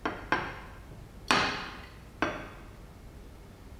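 Four sharp glass clinks with short ringing tails, the third loudest: a glass conical flask knocking against the burette tip and white tile as it is swirled during dropwise titration.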